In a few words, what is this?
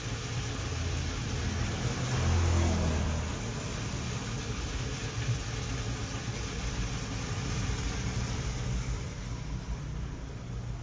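engine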